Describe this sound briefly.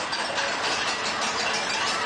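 Caterpillar kiddie roller coaster running: its train of cars clattering steadily along the steel track over a constant mechanical running noise.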